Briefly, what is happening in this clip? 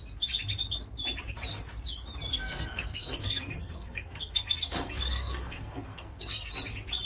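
Domestic canaries singing and chirping: fast high trills run almost throughout, with short whistled notes and wing flutters in the cage.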